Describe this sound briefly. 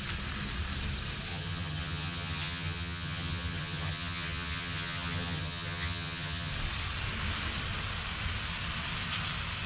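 Whole chicken sizzling in a hot cast iron skillet on an outdoor burner: a steady frying hiss with a low rumble under it.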